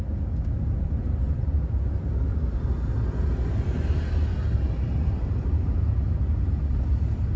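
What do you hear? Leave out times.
Steady low road and engine rumble heard inside a moving car's cabin.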